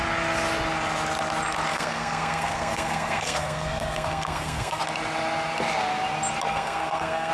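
A steady motor hum with several pitches, the highest wavering slightly, with scattered sharp clicks over it.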